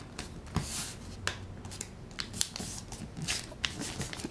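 A sheet of paper being folded and creased flat by hand, with short, irregular crackles and rustles of the paper.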